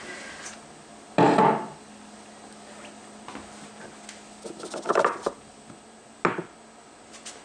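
Handling knocks from a cut-glass tumbler and hands on a wooden coffee table: a heavy knock about a second in, a short clatter about four and a half seconds in, and a sharp knock near the end.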